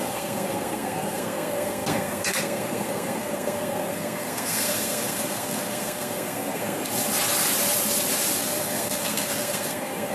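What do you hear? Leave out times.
Noodles cooking in a large steel wok of simmering broth, the liquid bubbling and splashing in swells as the noodles are tossed with long chopsticks, over a steady hum.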